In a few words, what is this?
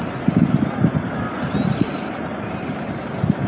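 wind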